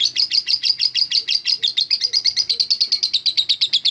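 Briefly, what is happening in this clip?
Fischer's lovebird calling.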